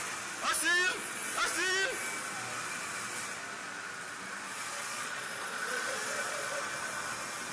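Two short, loud vocal cries about a second apart, with wavering pitch, followed by a steady hiss of background noise.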